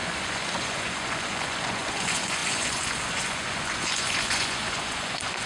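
Steady hiss of flash-flood water sheeting across a paved street, with rain falling. Scattered crackling ticks come about two and four seconds in, and there is one sharp click near the end.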